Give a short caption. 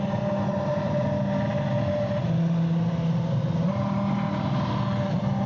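Red Bull Formula One car's engine revving hard in rising and falling sweeps as the car spins donuts.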